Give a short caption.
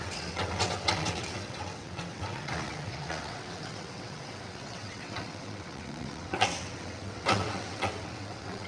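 Hydraulic excavator working on a demolition: its diesel engine runs steadily, with scattered sharp knocks and clatter of breaking debris.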